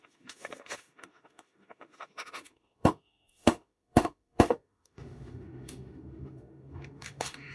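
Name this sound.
drill press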